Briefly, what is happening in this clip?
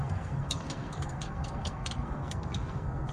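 Scattered light clicks and taps of small metal parts and tools being handled, over a steady low background hum.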